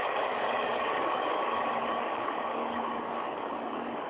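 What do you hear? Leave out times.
The overnight express Ginga, a locomotive-hauled sleeper train, passing by.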